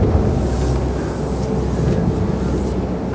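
Steady low drone inside a Princess F65 flybridge motor yacht under way: its twin MAN V8 diesels and hull noise, heard through the accommodation.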